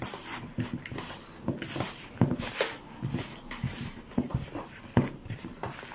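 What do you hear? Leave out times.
Hands pressing and rubbing crumbly pastry dough in a plastic mixing bowl, making irregular squishing and rustling strokes.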